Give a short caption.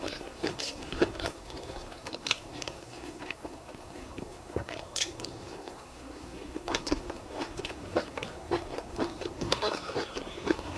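Close-miked chewing of boiled yam with leafy vegetable sauce, eaten by hand: a dense, irregular run of small mouth clicks and bites.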